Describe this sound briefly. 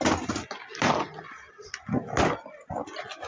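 A cardboard box being opened by hand: a few sharp knocks and scrapes of cardboard flaps.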